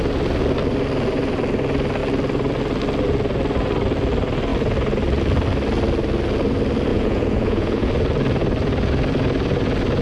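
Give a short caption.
AS350 light helicopter running steadily, a continuous turbine-and-rotor noise.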